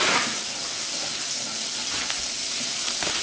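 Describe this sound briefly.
Steady hiss of food sizzling in a frying pan, with a few faint brushes of a paper towel wiping a granite countertop.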